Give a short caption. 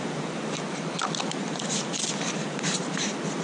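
Hands handling small plastic fishing tackle: scattered light clicks and rustles over a steady hiss.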